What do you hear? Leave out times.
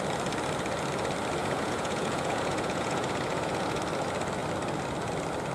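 A wooden fishing boat's engine running steadily, mixed with the constant wash of surf breaking on the beach.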